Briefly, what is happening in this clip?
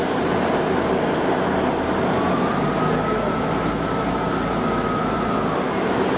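Northern Sprinter diesel multiple units running at a steady drone as the two units are brought together and coupled.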